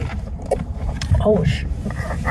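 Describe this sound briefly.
A person sipping a very hot hot chocolate through a straw: quiet sips and small mouth noises.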